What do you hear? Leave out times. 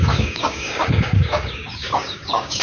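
Domestic hens clucking, agitated at being disturbed in their coop.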